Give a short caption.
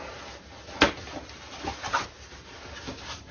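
Fabric camp-table top with aluminium struts inside being handled and folded: soft rustling and rubbing.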